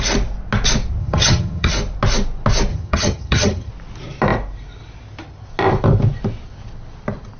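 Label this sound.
wood rubbing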